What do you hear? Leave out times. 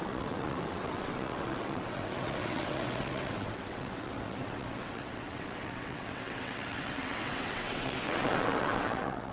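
Downtown city street traffic: a steady wash of engine and tyre noise.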